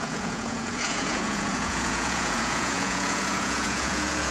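Diesel engine of a Mitsubishi dump truck running steadily. About one and a half seconds in its low note grows fuller and a little louder.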